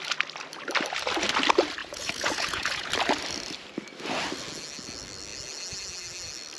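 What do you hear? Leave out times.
A hooked trout thrashing at the water's surface.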